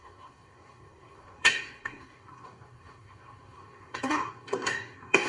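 A steel spatula stirring frying onions in an aluminium pressure cooker: one sharp ringing clink against the pot about one and a half seconds in, then three scraping strokes near the end.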